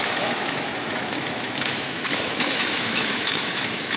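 Skate wheels rolling on a hard floor, a steady hiss with scattered taps and clacks.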